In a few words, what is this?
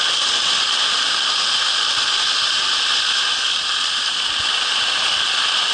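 skis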